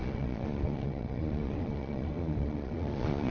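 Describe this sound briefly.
ATM Class 1500 vintage tram running on its rails.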